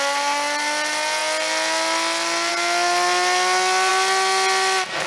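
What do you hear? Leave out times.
Built naturally aspirated Nissan 350Z 3.5-litre V6 with big cams, run under load on a hub dynamometer: the revs jump up, hold briefly.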